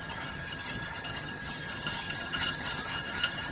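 Bar spoon stirring ice in a mixing glass: faint, scattered clinks and scrapes of ice against glass, with one sharper clink near the end. A steady faint high tone runs underneath.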